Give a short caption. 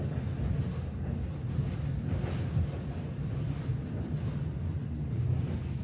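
Interior ride noise of a moving BKM 802E Belkommunmash electric transit vehicle: a steady low rumble from the running gear and road, with scattered brief rattles and clatters.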